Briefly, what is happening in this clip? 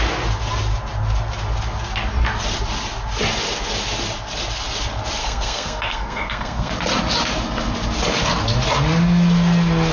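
Paint roller rubbing and rasping across a concrete floor, spreading epoxy primer, with small ticks and scrapes.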